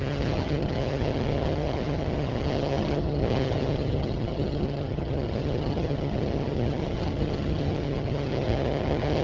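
Wind buffeting an action camera's microphone in paragliding flight: a steady, loud rumble with a hiss over it.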